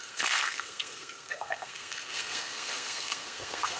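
Water tipped out of a small pot into shallow river water: one loud splash about half a second in, then scattered drips and small trickles.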